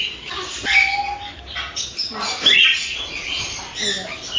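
Parrots squawking and chirping in a string of short, sharp calls, the loudest about a second in and again a little before three seconds.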